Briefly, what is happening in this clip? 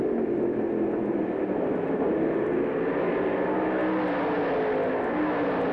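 Several dirt-track race car engines running at racing speed together. Their pitch rises and falls in waves as the cars accelerate and lift around the oval.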